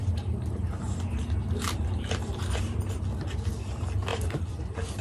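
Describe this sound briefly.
Close-miked eating: chewing and biting into methi paratha and raw green chillies.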